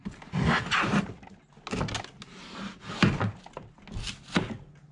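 Vintage Mathieson & Sons jack plane cutting pallet timber in several rough strokes about a second apart, each a rasping shave. The iron is set coarse, so it is ripping out really big chunks rather than taking fine shavings.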